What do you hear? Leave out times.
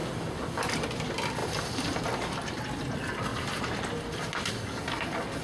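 Room of seated people writing on paper: faint background with scattered paper rustles, pen scratches and small knocks.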